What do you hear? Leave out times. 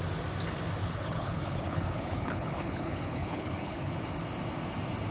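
Large excavator's diesel engine running steadily, a low even hum with no load changes or impacts.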